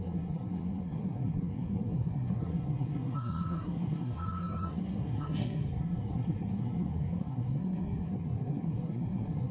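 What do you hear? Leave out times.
Cummins ISL9 inline-six diesel engine of a NABI transit bus running steadily, heard from on board.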